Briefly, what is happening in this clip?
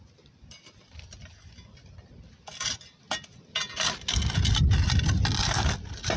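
Metal shovel scraping and tipping hot charcoal and ash onto the lid of a cast-iron pot, with clinks and gritty scrapes.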